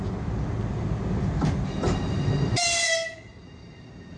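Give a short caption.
ES1P Lastochka electric multiple unit arriving.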